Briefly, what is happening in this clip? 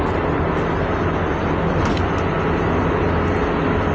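Cabin noise inside a 2017 GAZelle Next A64R45 minibus on the move: a steady low drone of the engine and road noise, with a few faint clicks of rattling fittings.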